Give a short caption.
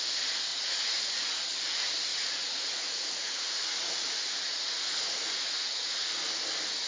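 Small gravity-feed paint spray gun hissing steadily as compressed air atomises thinned paint.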